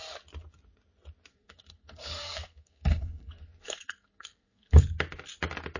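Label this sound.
impact driver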